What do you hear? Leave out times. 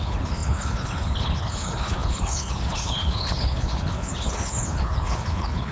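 Several small birds singing and chirping, many short high calls overlapping, over a steady low rumble.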